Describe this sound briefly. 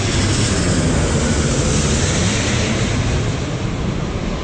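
Jet airliner passing low overhead on approach.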